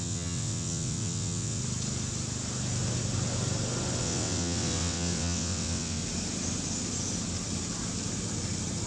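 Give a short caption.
Steady outdoor ambience.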